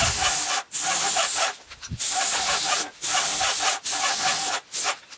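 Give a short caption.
Graco airless paint sprayer hissing in repeated passes, with a steady tone in the hiss, cutting off sharply each time the trigger is released.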